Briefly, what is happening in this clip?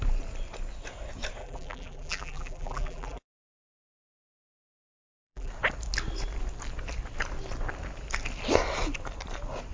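Close-miked eating by hand: fingers squelching and mixing rice with fish curry on a steel plate, with chewing and wet mouth clicks.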